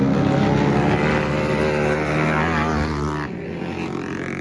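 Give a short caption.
Dirt-track go-kart engines racing, their pitch rising and falling as the karts lap.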